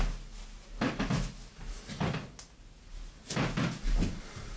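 Several short, sharp clicks and knocks spaced irregularly, with quiet gaps between them: the thumb switch of a rail-mounted light-and-laser unit being pressed on and off, with handling of the gun.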